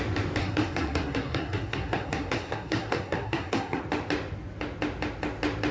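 Kitchen knife chopping vegetables on a cutting board: quick, even knocks at about four to five a second, with a short break about three-quarters through before the chopping picks up again.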